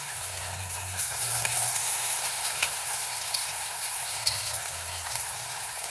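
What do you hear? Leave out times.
Grated-potato pakoras deep-frying in hot oil in a steel kadai: a steady sizzle with scattered small crackles.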